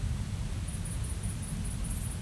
Soundscapes > Nature
20250905 22h28 Gergueil Garden ambience DJI single
Subject : Ambience recording from a garden in Gergueil. Recorded from under a wheel barrow. Date YMD : 2025 September 05 Location : Gergueil 21410 Bourgogne-Franche-Comte Côte-d'Or France Hardware : Dji Mic 3 internal recording. Weather : Processing : Trimmed and normalised in Audacity.